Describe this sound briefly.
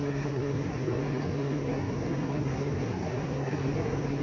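Jet boat engine running steadily, a constant drone that holds one pitch throughout.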